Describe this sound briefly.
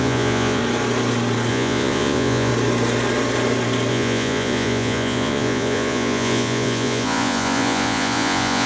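Snowblower's gasoline engine running steadily under load while it chews through deep snow and throws it from the chute.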